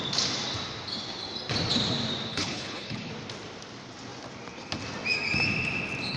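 A basketball bouncing and being dribbled on a wooden gym floor during play, with players' running footsteps and several short high squeaks of sneakers on the court in the second half.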